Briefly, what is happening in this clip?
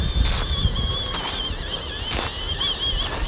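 MN-D90 RC truck's small electric motor and gearbox whining high, the pitch wavering up and down as the throttle changes, over a low rumble.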